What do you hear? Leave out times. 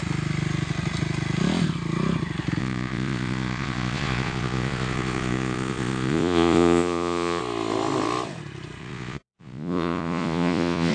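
Motocross dirt bike engines revving up and down as the bikes ride the track and take jumps, the pitch rising and falling with throttle and gear changes. Several clips are cut together, with abrupt breaks of silence between them.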